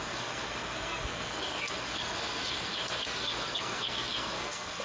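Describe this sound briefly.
Outdoor background noise with a steady low hum, and small birds chirping: short, high chirps scattered throughout.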